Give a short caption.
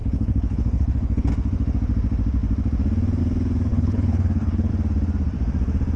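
Motorcycle engine idling steadily, with a single sharp click shortly before it revs up and pulls away.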